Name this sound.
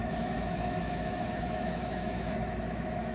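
spotting machine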